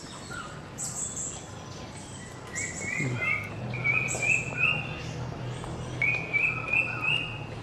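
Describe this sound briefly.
Birds singing.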